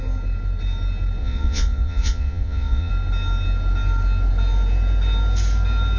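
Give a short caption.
Freight train with EMD SD75I diesel locomotives passing, a deep steady rumble.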